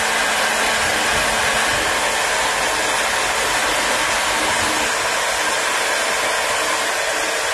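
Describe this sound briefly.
Heat gun blowing hot air steadily, with a low motor hum under the rush of air, flash-drying freshly printed plastisol ink between colour passes.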